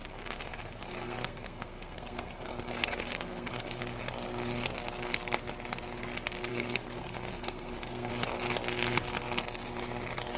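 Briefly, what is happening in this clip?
High-voltage electrical arc at a substation on the high-tension line insulators, buzzing with a steady deep hum and crackling continuously.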